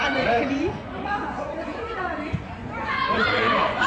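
Several voices calling and chattering over one another, with louder high-pitched shouting near the end. A single sharp knock about two and a half seconds in.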